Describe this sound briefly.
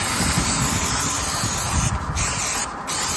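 Aerosol can of Muc-Off disc brake cleaner spraying onto a motorcycle brake disc: one long hiss.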